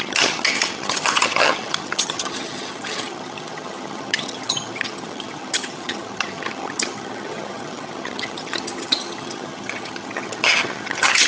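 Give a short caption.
Close-miked mouth sounds of a sour-sugar-coated hard-candy lollipop being licked and sucked, with scattered sharp clicks.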